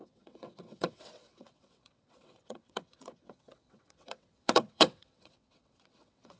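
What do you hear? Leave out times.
Plastic dry verge unit clicking and knocking against the roof tiles as it is pushed and fitted into place by hand.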